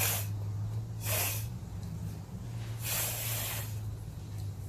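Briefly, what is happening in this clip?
Short puffs of breath blown through a straw onto wet acrylic paint to push it across the canvas.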